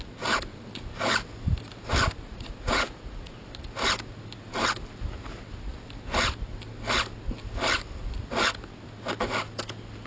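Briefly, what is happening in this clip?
A hand file sharpening the cutting teeth of a Stihl chainsaw chain, dulled by cutting dead wood.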